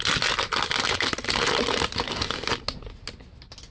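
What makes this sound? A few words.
foil wrapper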